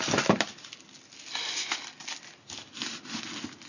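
Paper stuffing crinkling and crumpling as it is pushed by hand into leather boots to keep their shape, in repeated short bursts.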